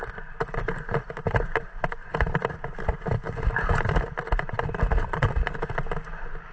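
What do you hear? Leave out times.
Mountain bike descending a rough dirt trail: a dense, irregular rattle and clatter of the frame and parts over bumps and rocks, with rushing wind noise on the camera microphone.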